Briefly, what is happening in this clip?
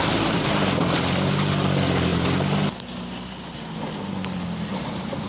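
Toyota Tacoma pickup engine revving up and down under load as the truck drives down a gravel bank and fords a shallow river, with water splashing and churning around the wheels.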